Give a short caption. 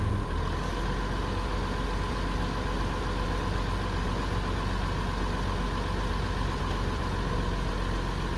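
Hyster forklift engine running steadily at idle.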